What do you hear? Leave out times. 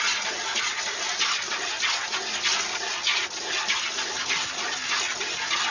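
Milk squirting by hand from a Holstein-Friesian cow's teats into a plastic bucket.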